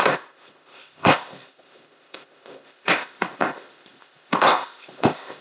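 Plastic clips of a Lenovo IdeaPad 1i laptop's bottom cover snapping into place as the cover is pressed down around its edges: about eight sharp clicks at uneven intervals, the loudest a little past the middle.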